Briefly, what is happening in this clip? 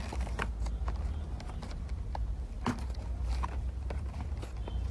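Sharp clicks and taps from hands handling a cardboard earbuds box, about eight scattered through, over a low steady hum.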